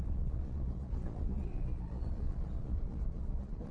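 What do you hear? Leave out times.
Peter Witt streetcar running along the track, heard from inside the car: a steady low rumble of motors and wheels on the rails.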